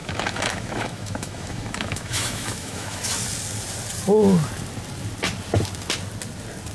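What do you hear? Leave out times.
Raw meat being handled out of a plastic bag and laid on a wire grill over a wood campfire: scattered sharp clicks and rustles.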